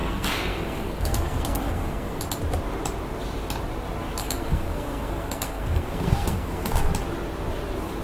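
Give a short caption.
Computer mouse and keyboard clicks.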